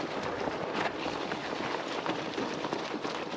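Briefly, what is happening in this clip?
Fat-tire e-bike's 4-inch tyres rolling downhill over a wet, leaf-covered dirt trail: a steady hiss with many small crackles and clicks.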